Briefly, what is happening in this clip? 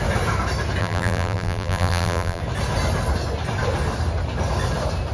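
Covered hopper cars of a freight train rolling past at steady speed: steel wheels running on the rails make a steady rumble.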